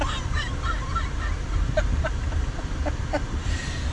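A man laughing, mostly breathy at first and then in a string of short, quick pulses from about two seconds in, over a steady low rumble.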